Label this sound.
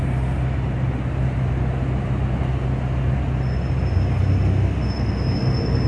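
traffic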